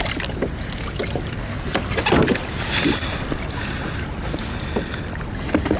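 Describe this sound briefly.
Wind buffeting the microphone on a fishing kayak at sea, with water sloshing against the hull. A few short knocks and clicks come through.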